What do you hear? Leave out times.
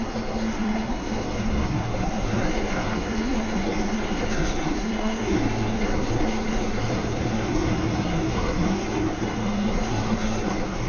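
Dennis Dart single-deck bus engine running under way, heard from inside the passenger cabin near the rear.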